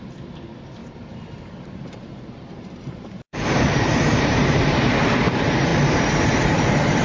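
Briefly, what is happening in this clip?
Engine and road noise inside a moving car's cabin: a steady drone with a low hum.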